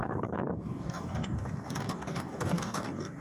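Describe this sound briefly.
A small vehicle rattling and clattering as it rides over a rough, rutted dirt road.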